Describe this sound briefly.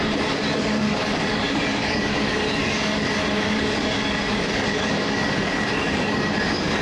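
Empty coal hopper cars of a freight train rolling past: a loud, steady rumble and rattle of steel wheels on the rails, with some steady ringing tones through it.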